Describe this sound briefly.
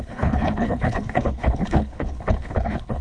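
Underwater noise through an action camera's housing as a spearfisher swims: water rushing and churning past, thick with small clicks and crackles.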